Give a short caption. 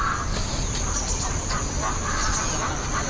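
Bird calls repeated in short bursts, over a thin steady high tone.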